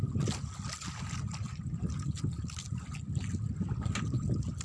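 Wind rumbling on the microphone and water lapping against the hull of a small outrigger boat at sea: a steady, fluctuating low rush with a few light clicks.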